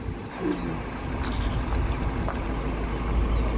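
A vehicle engine idles with a steady low rumble, and short high chirps sound over it now and then.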